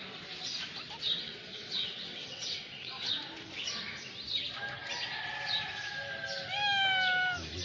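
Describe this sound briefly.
Small birds chirping continuously in quick, high, short calls.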